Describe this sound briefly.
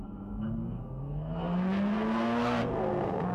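A car engine running with a steady low rumble.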